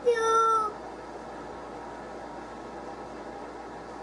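A child's voice gives a short, high, drawn-out vocal sound in the first second, then only a steady background hiss remains.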